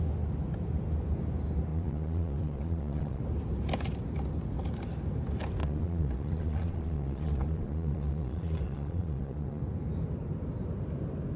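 Outdoor garden ambience: a steady low rumble with faint, repeated high chirps, and a few soft rustles and clicks, the sharpest about three and a half seconds in, as a kitten scrambles out of a small flower pot through dry plant stems.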